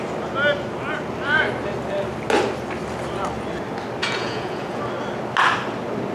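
Ballfield ambience: short called-out voices in the first couple of seconds, then two sharp cracks, the louder about two and a half seconds in and another just before the end.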